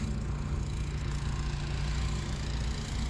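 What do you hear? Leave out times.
A steady low mechanical hum, like an engine running, holding the same level throughout, over a haze of outdoor noise.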